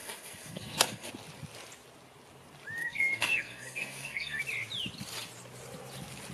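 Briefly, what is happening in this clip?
Outdoor birdsong, with birds chirping repeatedly, mixed with rustling of the plastic tarpaulin under moving bodies.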